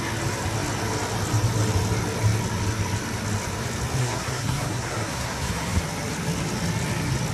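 Model Camel-class steam locomotive and tender running along the track: a steady low hum from the locomotive's motor with wheel noise on the rails.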